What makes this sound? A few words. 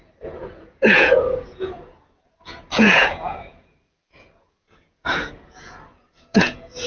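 breathing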